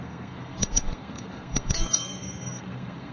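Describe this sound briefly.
Tools and parts being handled on a repair bench.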